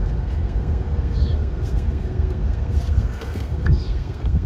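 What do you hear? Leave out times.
Steady low rumble with a faint steady hum, and a few small ticks and scrapes as a gloved hand works among hoses in a car's engine bay.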